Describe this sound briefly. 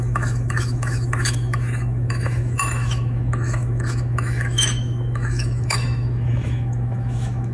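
A metal spoon stirring and scraping a baking soda and vinegar mixture around a ceramic bowl, with steady small scrapes and ticks and a few sharper clinks of the spoon against the bowl.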